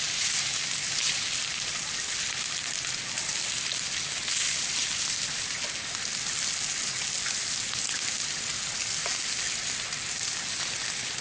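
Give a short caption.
Bacon sizzling and crackling in a small frying pan heated on a wood-burning Firebox stove.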